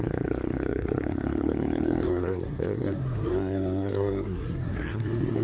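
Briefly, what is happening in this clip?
Pit bike engine running while riding on dirt, the revs rising and easing several times with the throttle.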